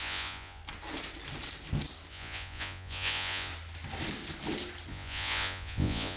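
Hands rubbing and pressing a fiberglass-mesh floor-heating mat down onto a primed subfloor and handling its peel-and-stick tape: irregular rustling and crinkling strokes, one or two a second.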